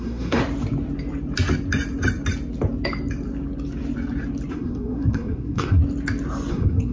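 Metal forks clinking and scraping against plates in scattered, irregular clicks, over a steady low hum.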